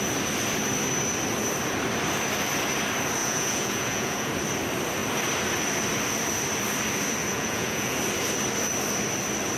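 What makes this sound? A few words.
jet engine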